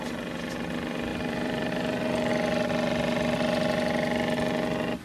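Solar tracker's drive motor running with a steady whine as the tracker works through its rewind routine back toward the home position. It grows a little louder, then cuts off suddenly about four and a half seconds in.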